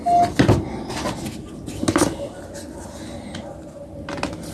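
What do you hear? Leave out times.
Handling noise from a USB cable being fitted to a mobile phone.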